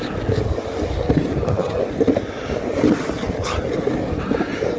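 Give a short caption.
Skateboard wheels rolling over concrete with a steady rumble, broken by sharp knocks as the wheels cross seams and edges in the slabs.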